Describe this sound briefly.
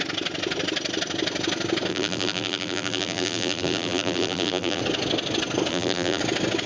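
Diesel locomotive engine working hard as it hauls a train of coaches away.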